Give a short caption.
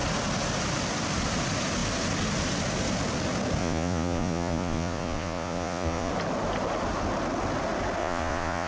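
Sea waves breaking, with wind buffeting the microphone.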